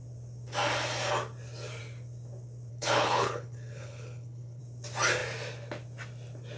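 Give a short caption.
A man breathing hard through a set of Bulgarian split squats.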